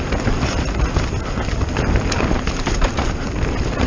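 Mountain bike rolling fast down a dirt forest trail: a steady rough rumble of tyres on soil and roots and wind on the camera microphone, with frequent small rattles and knocks from the bike over the bumps.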